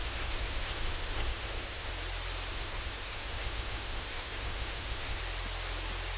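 Loud, steady static hiss with a low hum underneath: the noise of a live webcam's audio feed. A single click comes about a second in, after which the hum drops slightly.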